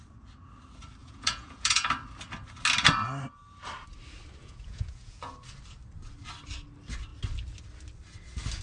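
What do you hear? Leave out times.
Hand ratchet wrench clicking in repeated quick runs with pauses between, as it backs off the tight exhaust mid-pipe flange nuts under a car.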